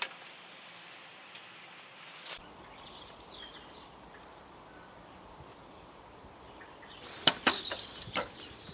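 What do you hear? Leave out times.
Small metal tiller parts being handled and fitted by hand: scattered clicks and knocks.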